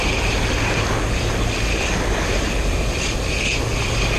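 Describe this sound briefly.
Steady shoreline ambience of wind and surf.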